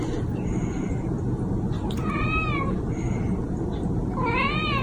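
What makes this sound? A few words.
cat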